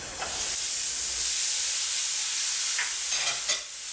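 Water poured into a hot frying pan of steak and onions, sizzling and hissing steadily as it hits the hot fat and turns to steam. A few sharp clicks of metal on the pan come near the end, the loudest just before the end.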